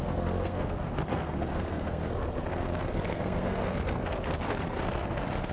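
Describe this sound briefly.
TVS Apache RTR 160 4V's single-cylinder engine running under way, heard from the rider's position.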